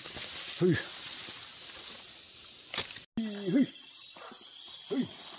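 Steady high chirring of insects, crickets, in the field. Over it come a few short voiced sounds from a man, one right at the start and one about half a second in, and a few more with a falling pitch in the second half.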